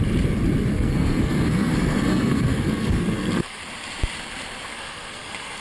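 River rapids rushing and splashing around a kayak, with wind buffeting the boat-mounted camera's microphone in a heavy low rumble. Three and a half seconds in, the sound cuts abruptly to a quieter, steady rush of whitewater, and a single sharp knock follows a moment later.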